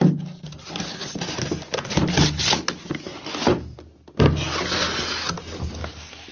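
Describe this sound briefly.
Cardboard box being handled and opened by hand.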